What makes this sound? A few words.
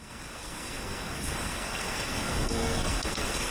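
waves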